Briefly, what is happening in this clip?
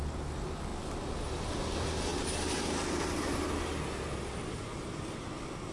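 Wind rumbling on the microphone and steady tyre noise from an e-bike riding along a paved path.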